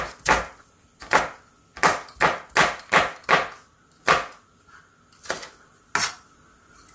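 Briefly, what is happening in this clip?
Chef's knife slicing a red chili pepper on a plastic cutting board.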